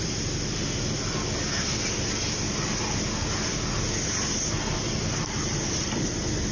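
Water from a garden hose spraying onto a car's body and splashing on wet concrete: a steady hiss, with a faint steady hum underneath.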